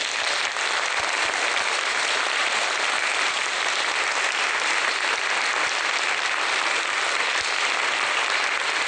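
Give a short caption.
Audience applauding after the last note.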